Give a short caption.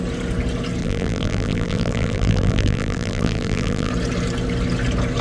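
Water bubbling and trickling in aerated live-bait minnow tanks over a steady electrical hum.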